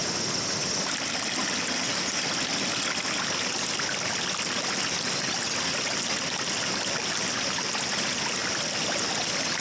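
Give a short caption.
Flooded river water rushing steadily over rocks, with a steady high-pitched tone above it.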